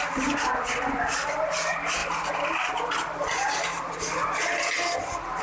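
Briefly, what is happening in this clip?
A few faint, scattered snips of small scissors cutting through a sheet of paper.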